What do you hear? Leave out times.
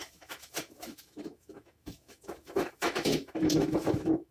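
Scattered knocks, bumps and scrapes as a heavy over-the-range microwave is handled and lifted up toward its wall mounting plate, with short straining grunts of effort.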